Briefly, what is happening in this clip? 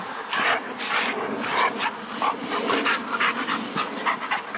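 Two boxer dogs play-wrestling, panting in quick, short breaths.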